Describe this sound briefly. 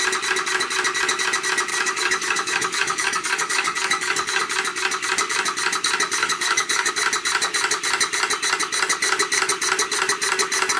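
Model live-steam engine running fast on steam, its exhaust giving a rapid, even stream of chuffs and hiss with a steady hum.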